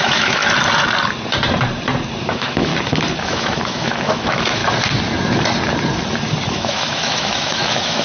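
Steady crackling, sizzling noise full of scattered sharp clicks, louder for the first second or so, cutting off suddenly near the end.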